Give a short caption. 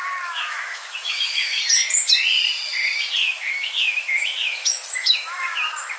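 Wild songbirds calling and chirping, several at once: quick chirps overlap with runs of short, repeated down-slurred notes, and now and then a sharp, high call stands out.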